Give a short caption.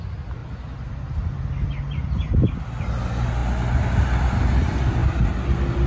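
Outdoor ambience: a few short bird chirps over a low rumble.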